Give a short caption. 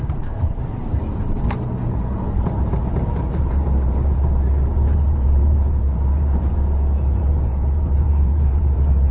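Motor yacht engines running as the boat cruises past, a steady low drone over water and wake noise.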